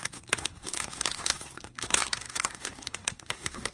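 Paper crinkling and rustling as a translucent paper bag is handled and the paper cards inside are pulled out: a dense, irregular run of sharp crackles.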